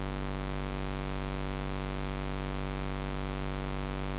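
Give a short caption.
Steady electrical hum with many even overtones and a hiss above it, unchanging in level throughout.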